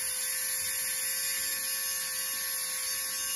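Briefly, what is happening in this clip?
Electric podiatry nail drill running steadily as its burr grinds down a toenail: a steady whine with a high hiss.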